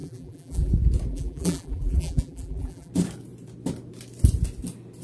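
Handling noise from crafting with artificial flowers: irregular light clicks and rustles with low bumps as an artificial floral stem is snipped with wire cutters and worked into the wreath. The sharpest click comes about three-quarters of the way through.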